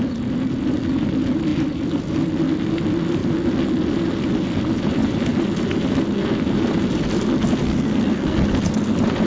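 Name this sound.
bicycle ride noise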